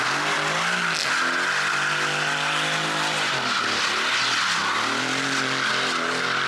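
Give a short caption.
Aston Martin Vantage doing a smoky burnout donut: the engine is held at high revs while the rear tyres squeal without a break.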